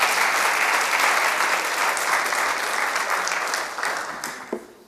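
Audience clapping, steady at first and dying away about four to five seconds in.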